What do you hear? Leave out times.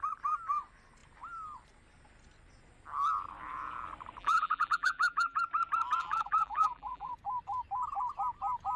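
Zebra doves (perkutut) cooing.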